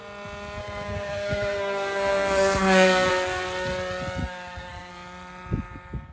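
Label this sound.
model airplane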